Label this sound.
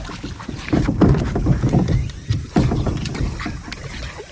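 fish splashing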